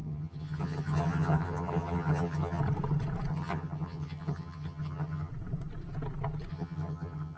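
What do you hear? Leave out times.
Thousands of water-gel beads (Orbeez) squishing and spilling out of a cut-open rubber balloon into a glass bowl. They make a dense run of small wet clicks and patters as they roll against each other and the glass, over a steady low hum.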